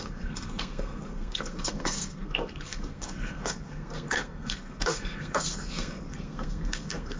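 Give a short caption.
A meal being eaten: irregular small clicks and knocks of dishes, with biting and chewing, scattered through the whole stretch.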